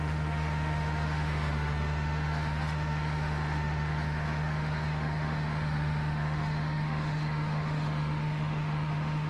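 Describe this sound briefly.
Irus Deltrak 2.5 tracked slope mower running steadily while its flail mulcher cuts tall grass.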